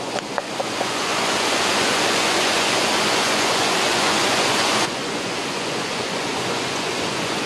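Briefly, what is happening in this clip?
Steady rush of a small waterfall and stream, an even hiss that steps up and down in level several times.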